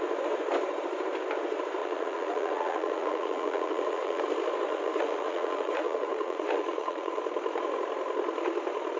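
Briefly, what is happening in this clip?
Diesel engines of a JCB backhoe loader and a tractor running steadily, with a few sharp clanks.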